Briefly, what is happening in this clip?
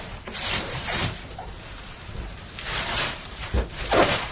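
Black plastic packaging rustling and crinkling in irregular bursts as it is cut with scissors and pulled off a cardboard box.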